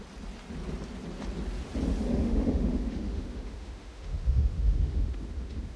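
A deep, loud rumble that starts suddenly and swells twice, once around the middle and again near the end.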